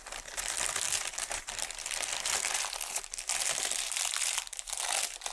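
Clear zip-top plastic bag crinkling continuously as it is opened and peeled down off a block of modeling clay.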